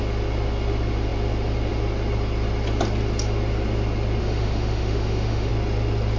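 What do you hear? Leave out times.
Steady low hum and hiss of room equipment, like a running fan.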